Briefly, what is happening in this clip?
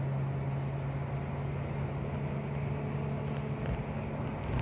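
Inside a car cruising at about 120 km/h: the steady drone of the engine turning near 4,000 rpm, mixed with tyre and wind noise.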